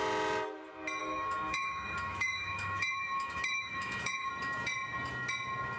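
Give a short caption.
Amtrak passenger train's multi-tone air horn sounding a run of blasts.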